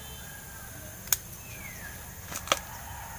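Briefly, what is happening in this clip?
Sharp snaps, about eight of them spread over the stretch, as sweet potato shoots are picked by hand. Short falling bird calls run in the background.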